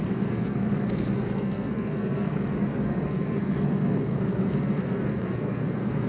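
Steady engine and road noise inside the cabin of a Suzuki Swift Sport ZC33S, its 1.4-litre turbocharged four-cylinder running at an even speed.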